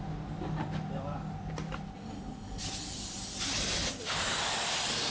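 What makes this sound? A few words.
air gun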